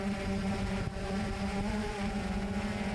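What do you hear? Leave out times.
DJI Phantom 2 quadcopter's four electric motors and propellers running in flight, a steady buzzing hum with a fixed pitch, heard from the camera on the drone.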